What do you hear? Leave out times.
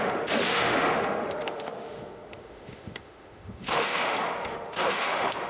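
Rapid, irregular gunfire from several shooters firing at once with AR-15 rifles and handguns. The shots overlap and each trails off in a short echo.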